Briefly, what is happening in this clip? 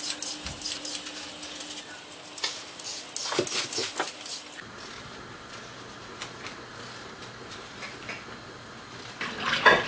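Kitchen work at the stove: a gas burner being lit, a vegetable peeler scraping along carrots in quick strokes, and enamel pots and a lid clanking.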